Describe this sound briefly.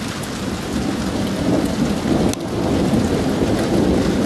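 Steady rain falling.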